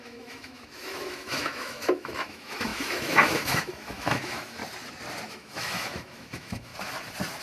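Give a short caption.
Cavers scrambling down a tight rock passage: irregular scrapes, scuffs and knocks of clothing, gloves and boots against rock and mud.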